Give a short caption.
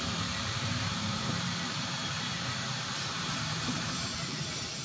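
Steady hiss of a sprayer cleaning a car air-conditioning evaporator, with a motor running underneath.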